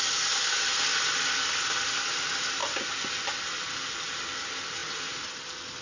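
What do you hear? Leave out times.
A few light clicks and taps.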